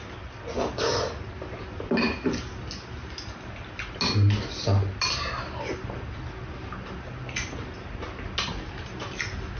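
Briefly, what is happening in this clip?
Eating at the table: noodles slurped and chewed, with a metal spoon and chopsticks clinking against bowls and the hotpot pan in scattered short knocks.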